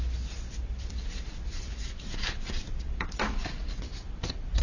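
Sheet of cardstock being folded and creased along its scored lines: paper rubbing and crackling, with three sharp clicks of the card snapping, the loudest about three and a half seconds in.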